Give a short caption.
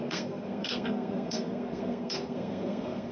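Hand hammer striking a hot steel bar on an anvil.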